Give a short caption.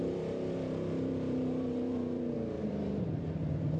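Square-body Chevy pickup's engine running at full throttle while pulling a weight sled on a dirt track.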